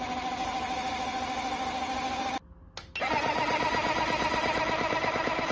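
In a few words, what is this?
toy motor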